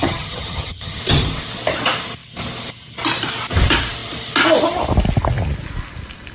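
Sliced smoked sausage sizzling in a little grease in a pot while it is stirred, with several sharp knocks and scrapes of the utensil against the pot.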